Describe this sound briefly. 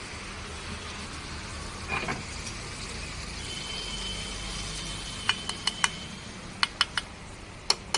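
Steady low rumble.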